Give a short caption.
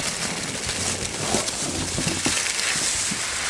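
Sled on snow.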